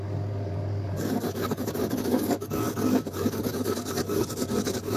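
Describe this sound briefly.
Wood turning on a lathe: a tool scraping against the spinning wood over the steady hum of the lathe's motor, broken by a few short gaps.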